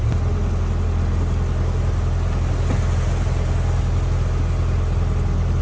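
Fishing boat's inboard engine running steadily, a deep even hum with a rumble over it.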